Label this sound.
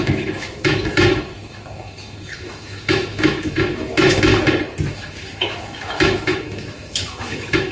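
eating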